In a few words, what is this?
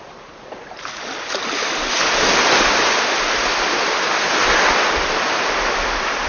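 sea waves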